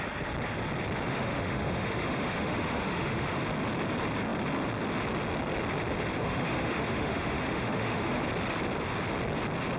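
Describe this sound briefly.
Steady wind rushing over the microphone of a motorcycle cruising at speed, with the motorcycle's engine and road noise mixed in beneath it.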